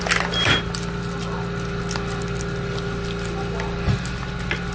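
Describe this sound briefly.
Silicone spatula spreading thick cheesy dip across a metal baking sheet: soft scraping and dabbing.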